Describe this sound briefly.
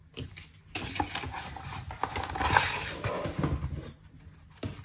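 Unboxing handling noise: metal clipless power-meter pedals turned in the hands and set down on a table with irregular knocks and clicks, and several longer stretches of rustling as packaging and printed papers are moved about.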